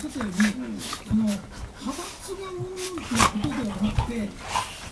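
Golden retrievers vocalizing with wavering whines and grumbles while play-wrestling, one longer drawn-out whine about two and a half seconds in, with scattered scuffling knocks.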